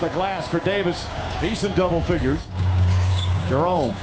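Basketball game broadcast audio: a commentator talking over arena noise with a basketball bouncing on the court. After a cut a little over halfway in, a steady low hum takes over.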